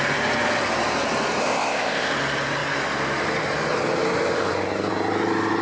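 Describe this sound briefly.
Heavy diesel lorries driving slowly past, engines pulling.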